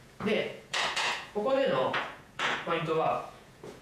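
Chalk knocking and scraping on a blackboard as writing starts, with several sharp clacks.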